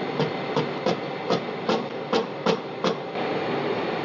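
A steel fixing pin being tapped down into the knurling-tool holder: about nine sharp metallic taps, roughly three a second, that stop a little past the three-second mark, over a steady workshop hum.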